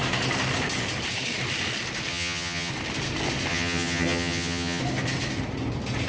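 Wire shopping cart being pushed across a smooth store floor, its wheels rolling and its metal basket rattling steadily.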